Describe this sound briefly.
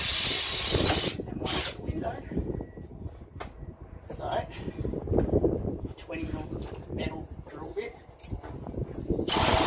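Makita cordless drill boring through a meter box door.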